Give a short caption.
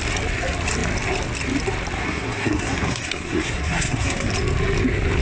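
Wind rumbling on the microphone of a phone filming from a slowly moving vehicle, with tyre and road noise on paving underneath.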